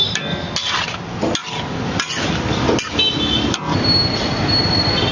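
Metal spatula scraping and knocking against a large iron wok while stir-frying: sharp clanks roughly every half second to a second, with short high squeals of metal scraping on metal, and a steady high squeal from about three and a half seconds in.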